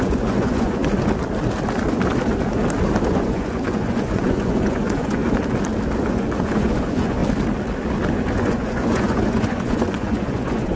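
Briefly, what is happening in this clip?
Wind buffeting the microphone while an e-bike rolls over a loose gravel track: a steady rumble of tyres on stones, with many small clicks and rattles from the gravel and the bike.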